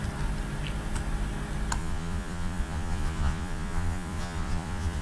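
Computer keyboard typing: a handful of irregular keystrokes over a steady low hum.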